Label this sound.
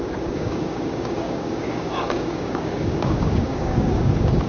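tennis ball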